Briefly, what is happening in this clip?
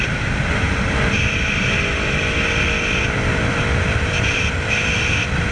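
Kawasaki ER-6n's 649 cc parallel-twin engine running at high highway speed, with heavy wind rush over the camera microphone. The engine note drifts slightly as the bike eases off from about 160 to about 130 km/h.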